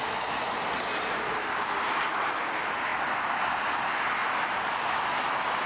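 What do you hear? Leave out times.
Steady motorway traffic passing below: continuous tyre noise from cars, vans and heavy lorries.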